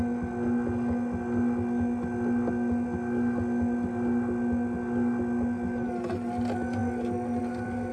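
Orfeld slow masticating juicer's electric motor running on its soft setting with a steady hum while cucumber pieces are pushed down the feed chute into the auger; the pitch steps up slightly about six seconds in, with a few faint clicks.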